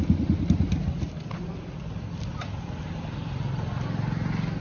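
Yamaha MT motorcycle engine running as the bike rolls to a stop, a loud low throbbing that drops to a quieter steady idle about a second in. A few light clicks sound over the idle.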